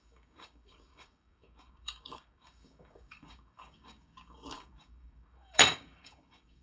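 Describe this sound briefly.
A person eating close to the microphone: chewing with wet mouth noises and soft crunches, in irregular clusters.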